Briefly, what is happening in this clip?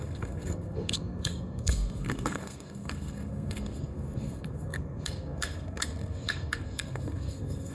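Hammerstone striking the edge of a rhyolite preform in flintknapping: about fifteen sharp clacks at irregular intervals as flakes are driven off.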